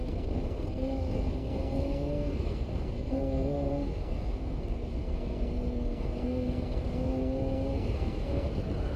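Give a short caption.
Infiniti G35's 3.5-litre V6 driven hard on an autocross run, heard from the cockpit.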